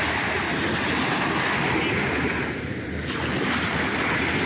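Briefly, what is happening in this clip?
Sea surf washing onto a sandy beach.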